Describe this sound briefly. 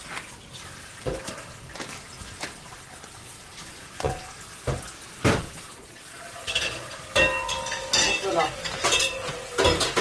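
Cling film crinkling and rustling under gloved hands as a sticky dough is pressed flat into a disc.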